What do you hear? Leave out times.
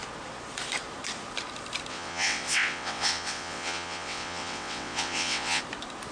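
Small plastic spoon scraping and tapping against a plastic kit tray while mixing powdered candy mix into a crumbly dough: a string of light clicks and scrapes.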